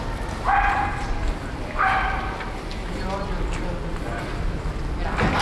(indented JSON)
{
  "title": "Ascolto il tuo cuore, città. I listen to your heart, city. Several chapters **SCROLL DOWN FOR ALL RECORDINGS** - Short walk and paper mail in the time of COVID19 Soundwalk",
  "date": "2020-04-11 17:46:00",
  "description": "Chapter XLI of Ascolto il tuo cuore, città. I listen to your heart, city\nSaturday April 11th 2020. Short walk to Tabaccheria to buy stamp and send a paper mail to France, San Salvario district Turin, thirty two days after emergency disposition due to the epidemic of COVID19.\nStart at 5:46 p.m. end at 6:00 p.m. duration of recording 14’08”\nThe entire path is associated with a synchronized GPS track recorded in the (kmz, kml, gpx) files downloadable here:",
  "latitude": "45.06",
  "longitude": "7.68",
  "altitude": "243",
  "timezone": "Europe/Rome"
}